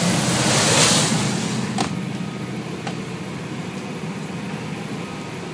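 Motor yacht underway at speed: rushing wind and wake for the first two seconds, then a sharp click, after which the sound drops to the steady low hum of the yacht's engines heard from inside the enclosed bridge.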